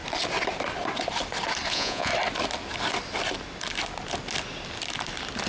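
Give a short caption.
Small cardboard toy box being opened and the clear plastic wrapping inside crinkled by hand.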